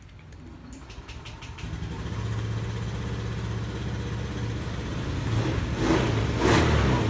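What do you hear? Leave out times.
Honda Beat FI scooter's single-cylinder engine running and being revved: several quick throttle blips.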